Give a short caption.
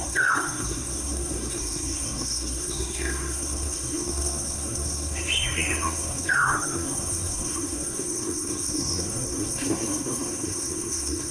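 Birds calling over a steady, high-pitched insect drone like crickets.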